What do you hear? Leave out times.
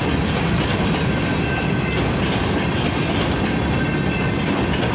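Covered hopper cars of a Canadian Pacific freight train rolling past at close range: the steady rolling noise of steel wheels on the rails.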